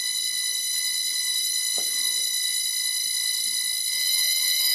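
Secondhand three-phase electric motor run from an old variable frequency drive, giving a steady, high-pitched whine from the drive's switching frequency, over a faint motor hum. It starts abruptly just after the beginning and slowly grows a little louder.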